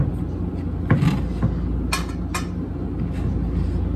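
Knife and utensils knocking and clicking on a cutting board during food prep, about half a dozen sharp taps spread through, over a steady low hum.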